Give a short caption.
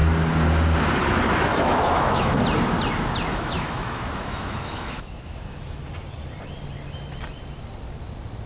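A motor vehicle going by.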